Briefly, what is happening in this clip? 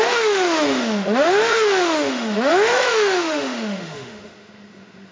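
Sport motorcycle engine free-revving in neutral: four quick throttle blips, each rising sharply in pitch and sliding back down.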